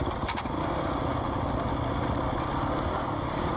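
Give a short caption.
Enduro motorcycle engine running steadily as the bike rides along a rough dirt trail, heard close up from a camera mounted on the bike itself.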